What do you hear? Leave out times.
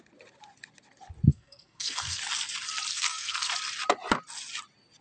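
Hand-held pressure sprayer spraying a jet of water onto potting soil.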